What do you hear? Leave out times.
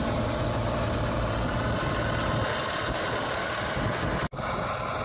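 Bizon combine harvester running steadily while harvesting, its engine and threshing machinery at work.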